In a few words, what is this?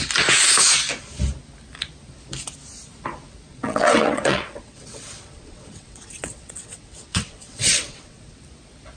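marker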